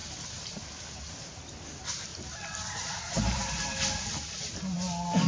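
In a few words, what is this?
animal call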